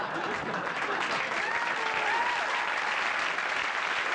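Studio audience applauding steadily after a punchline, with a few voices calling out above the clapping around the middle.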